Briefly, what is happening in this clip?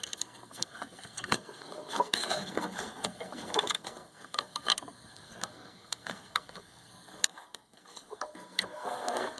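Irregular small clicks, taps and rustling as a hand pushes the exhaust gas temperature sensor wire into plastic retaining clips among the engine-bay hoses.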